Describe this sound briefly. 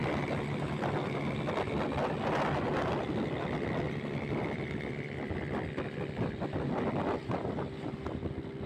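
Motorcycle rickshaw engine running steadily at speed, with wind buffeting the microphone.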